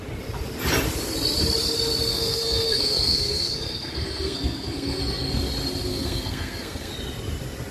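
Train wheels squealing against the rails, a high squeal that starts about one and a half seconds in and fades out near the end, over the low rumble of the moving train. A sharp knock comes just before the squeal begins.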